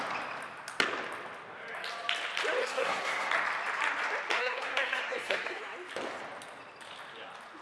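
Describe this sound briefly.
Table tennis balls clicking sharply off paddles and tables in a large gymnasium.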